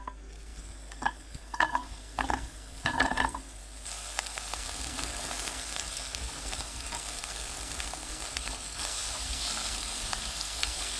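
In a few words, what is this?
frying food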